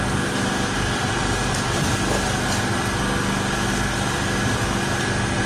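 Steady mechanical hum with a faint higher whine, and a few faint light clicks.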